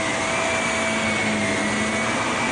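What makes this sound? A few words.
vacuum cleaner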